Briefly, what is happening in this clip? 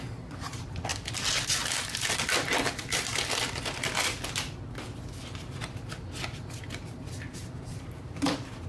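Magic: The Gathering trading cards being handled: a few sharp clicks as cards are flicked and set down.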